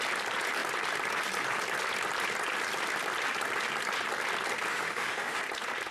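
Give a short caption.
Audience applauding.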